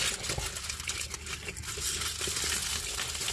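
Paper food packaging crinkling as it is handled, a steady run of small crackles.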